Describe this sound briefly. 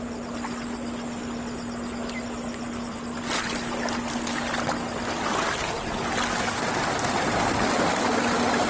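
Water from a tube well running.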